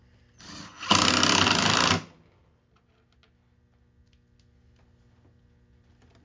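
Cordless impact driver with a Phillips bit driving a screw into wood: a short trigger blip about half a second in, then about a second of rapid hammering rattle as the screw goes home.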